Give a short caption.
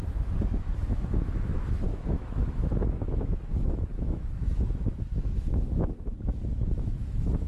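Wind buffeting the microphone of a camera mounted on a moving recumbent trike: a heavy, continuous low rumble with frequent gusty thumps.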